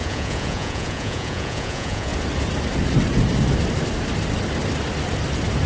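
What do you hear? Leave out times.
Heavy rain falling steadily, with thunder.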